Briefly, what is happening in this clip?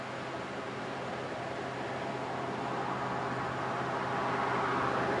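Steady road and engine noise of a car driving, heard from inside the car.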